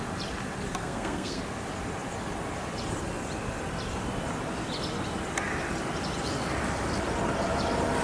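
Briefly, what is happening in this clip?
Outdoor background noise with scattered short, high bird chirps and a couple of sharp clicks.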